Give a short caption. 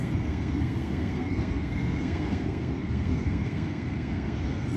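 Freight train of hopper wagons rolling past, a steady rumble of wheels on rails with a few short, high wheel squeaks.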